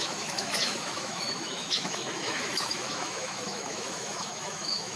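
Outdoor ambience: a steady, high-pitched insect drone, with a few short clicks and chirps scattered over it.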